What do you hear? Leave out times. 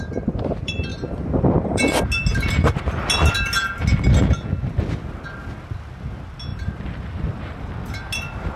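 Wind chimes ringing irregularly as the wind swings them, a few clear notes at a time.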